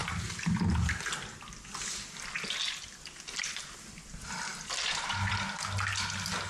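Raw beef being washed by hand in a frying pan of water: faint wet splashes and drips as the pieces are squeezed and lifted out.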